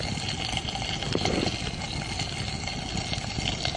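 Pork chop fat sizzling steadily in a pan over a campfire as it renders down. A sharp knife tap on a plastic cutting board about a second in, and a few lighter clicks near the end.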